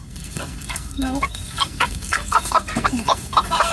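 Chickens clucking, with a quickening run of short sharp clucks over the last two seconds.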